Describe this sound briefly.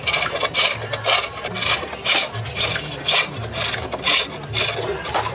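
Turning tool cutting a wooden bowl blank on a foot-powered lathe: rasping shaving cuts in a steady rhythm, one after another as the treadle drives the blank round.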